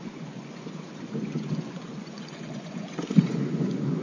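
Plastic raincoat rustling and handling noise as the angler swings a bass rod into a cast. It gets louder about three seconds in, and there is one sharp click near the end.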